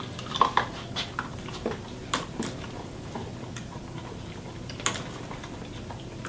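A few scattered light clicks and taps, irregularly spaced, against a quiet background.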